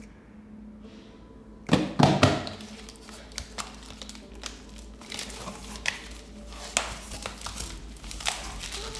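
A cardboard shipping box being handled and opened by hand. A few loud knocks come about two seconds in, followed by a run of short clicks and crinkling as the flaps are folded back and the packing is moved.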